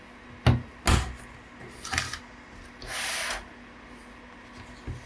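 Small hard parts being handled during a laptop teardown: two sharp clicks, a short scrape, then a scraping noise lasting about half a second, and a few light ticks near the end.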